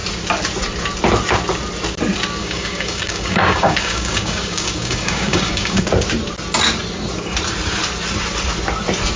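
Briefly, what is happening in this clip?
Knife and naan being handled in a metal frying pan.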